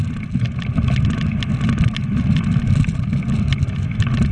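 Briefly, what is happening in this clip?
Dog sled running over a packed snow trail behind a team of Siberian huskies: a steady low rumble from the runners and wind on the sled-mounted camera, with scattered ticks and scrapes.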